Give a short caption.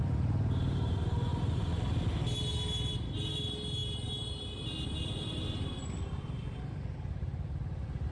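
Road traffic with a steady rumble of engines and wind, and vehicle horns honking several times in short blasts.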